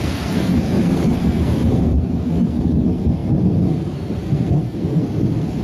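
Thunder rumbling during a thunderstorm, over the steady hiss of falling rain. The rumble is heaviest about one and a half to three and a half seconds in.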